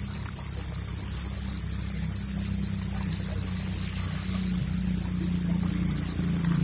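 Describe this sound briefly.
A steady, high-pitched chorus of insects droning without a break, over a low steady hum.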